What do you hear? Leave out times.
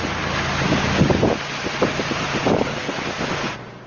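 Narrowboat's diesel engine running with a steady low hum under a constant rushing of water in the lock chamber.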